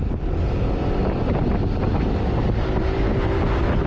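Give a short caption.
Heavy wind buffeting on the action camera's microphone while riding a Yamaha NMAX scooter at road speed, with engine and road noise underneath.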